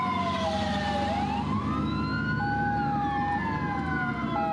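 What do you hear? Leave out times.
Ambulance sirens.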